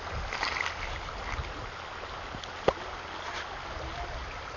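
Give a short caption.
Shallow river rushing steadily over a stony gravel bed.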